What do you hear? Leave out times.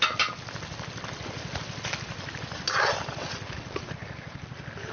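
Fish curry boiling and sizzling in an iron karai over a wood fire, nearly done, with a low steady rumble underneath.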